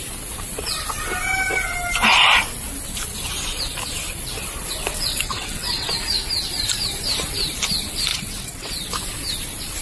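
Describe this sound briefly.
Chickens clucking in the background.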